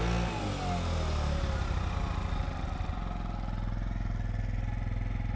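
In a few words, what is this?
scooter engine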